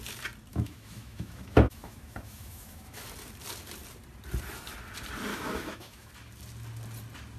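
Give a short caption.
Plastic cling film crinkling as it is pressed and smoothed over a bowl, with several light taps and knocks.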